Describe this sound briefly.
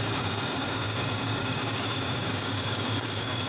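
Steady cockpit noise of an HU-25C Falcon twin-turbofan jet in cruise flight: an even rush with a low hum and a few faint high steady tones.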